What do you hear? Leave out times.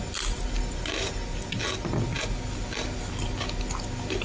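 Mouth sounds of someone chewing food, made up of small wet ticks.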